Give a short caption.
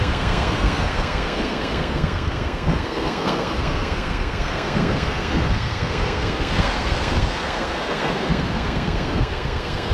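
Small waves breaking and washing up a sandy beach in a steady rush, with wind buffeting the microphone.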